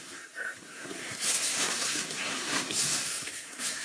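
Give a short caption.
Nylon sleeping bag and padded clothing rustling in irregular soft bursts as a person shifts about and settles into the bag, with a few light knocks from handling things in a car's back seat.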